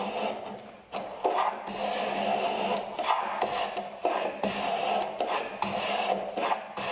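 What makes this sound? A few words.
hand tool on wood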